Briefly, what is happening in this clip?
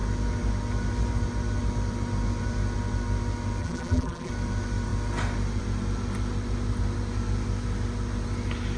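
Steady low electrical hum of a desktop computer running while it restarts and boots.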